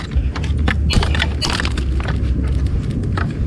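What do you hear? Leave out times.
Dry wood cracking and snapping in many sharp, irregular cracks as a small fire of dry sticks over coconut husk tinder is built up and catches.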